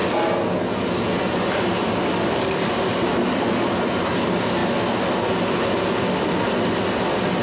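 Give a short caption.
Steady, loud commercial-kitchen roar with a few faint knocks, while a long steel ladle stirs a large steel pot of sambar.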